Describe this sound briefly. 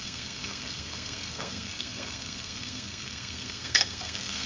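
Beef and bean sprouts sizzling on a hot steel teppanyaki griddle, a steady hiss.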